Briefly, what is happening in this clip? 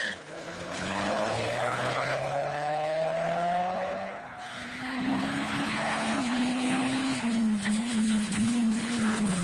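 Rally cars at full attack, one after another, among them a Volkswagen Golf Mk2 and a Peugeot 208. Each engine revs hard through quick gear changes, its pitch climbing and dropping as the car goes by. Tyres scrabble and gravel sprays where a car cuts the corner.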